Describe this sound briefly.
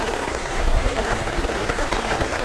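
Steady rain falling on floodwater, an even hiss of rain on water with a few low bumps.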